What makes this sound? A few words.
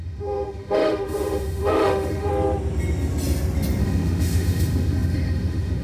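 passenger train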